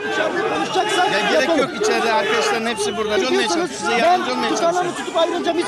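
A tightly packed crowd of reporters and onlookers, many voices talking over one another at once with no single voice standing out.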